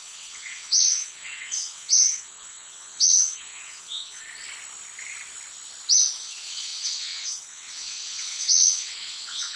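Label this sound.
bird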